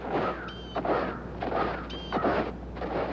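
Footsteps crunching through snow, about two steps a second, with a short high chirp from a bird every second and a half or so.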